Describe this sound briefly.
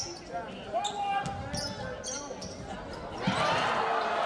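Basketball game sounds in a gym.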